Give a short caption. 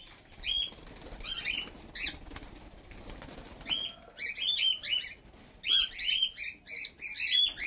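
A flock of cockatiels calling in quick bursts of short chirps.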